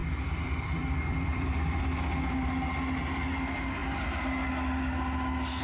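Union Pacific double-stack freight train passing close by as its trailing diesel locomotive goes past. Loud, steady rumble of wheels on rail with the locomotive's engine drone and a thin, high ringing wheel tone over it.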